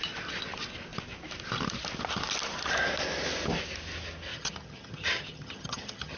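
Samoyed puppies and a cat scrambling in and around a pet play tunnel: scattered, irregular paw taps, scratches and brief rustles.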